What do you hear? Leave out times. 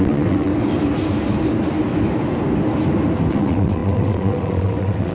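MTR M-train (Metro Cammell electric multiple unit) heard from inside the car, pulling into a station.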